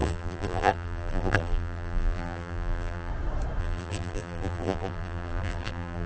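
Scattered clicks and metallic clinks of a car battery being fitted, as the plastic battery surround is handled and the metal terminal clamp is set onto the battery post. A steady low rumble runs underneath.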